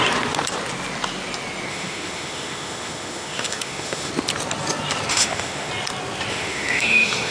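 Aircraft overflight noise fading away in the first second, leaving a quiet outdoor background with scattered sharp clicks and a few faint bird chirps.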